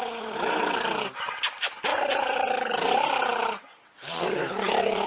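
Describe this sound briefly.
A dog giving long, drawn-out play growls, four in a row with short breaks between, each wavering up and down in pitch.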